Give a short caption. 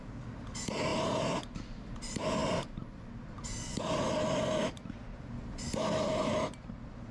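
Handheld propane torch flame rushing as it is swept over window tint film to heat-shrink it, while a hard card is pressed and dragged across the film.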